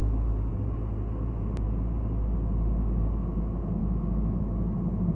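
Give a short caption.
Low, steady rumbling drone of an ambient sound-design soundscape.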